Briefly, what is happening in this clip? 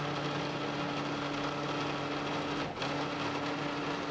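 Catamaran's Yanmar marine diesel engines running in a steady drone while manoeuvring the boat into a berth under joystick control.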